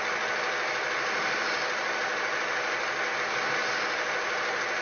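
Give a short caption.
Inverter-driven spindle and gearing of a general-purpose lathe converted to CNC running steadily, a constant hum of several fixed tones, while an indexable insert tool makes an automatic turning pass along a tapered profile on the spinning bar.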